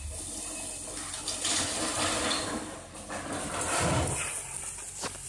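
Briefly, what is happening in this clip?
Link-Belt excavator tearing apart a wooden house: wood crunching and splintering with sharp cracks and knocks, over the steady hum of the excavator's diesel engine and the rushing hiss of a hose spraying water on the debris.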